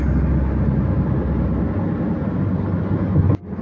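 Steady road and tyre noise of a car driving at highway speed, heard from inside the cabin. The sound drops out sharply for a moment near the end.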